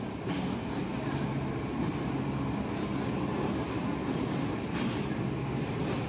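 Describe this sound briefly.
A train running on the station tracks: a loud steady rumble with a few sharp clacks of wheels over rail joints.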